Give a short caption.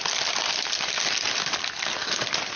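Clear plastic bag crinkling and rustling as it is handled and a cast figure part is pulled out of it.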